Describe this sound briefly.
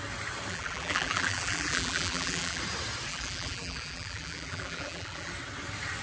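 Tyco HO-scale train and slot cars running on plastic track.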